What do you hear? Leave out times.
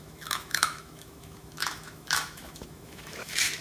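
A puppy chewing dry kibble.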